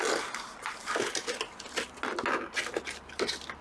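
Hands lifting and turning a plastic compartment tray of kit parts, with irregular clicks, knocks and the rustle of plastic packaging.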